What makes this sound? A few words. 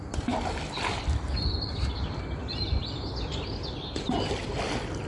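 splash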